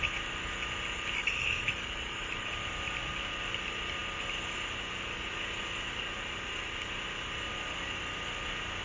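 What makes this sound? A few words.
generator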